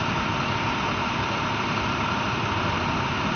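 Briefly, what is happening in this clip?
A heavy vehicle engine idling steadily, with a steady tone running on top.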